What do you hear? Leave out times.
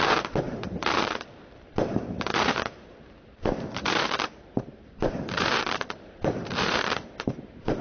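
Consumer fireworks battery (cake) firing shot after shot.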